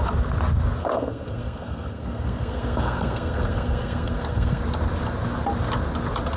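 Briggs & Stratton 550 series single-cylinder mower engine running steadily, with scattered light clicks and knocks of parts being handled and a short squeak about half a second in.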